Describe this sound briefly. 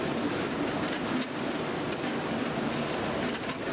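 Packaging machine running in a factory.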